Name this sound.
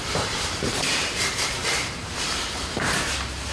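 shadowboxing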